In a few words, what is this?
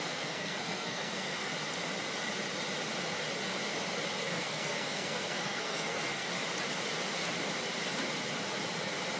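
freight train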